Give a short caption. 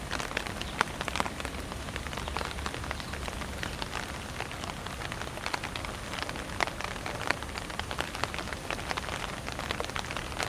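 Rain pattering.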